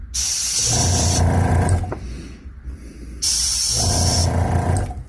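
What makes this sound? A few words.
airbrush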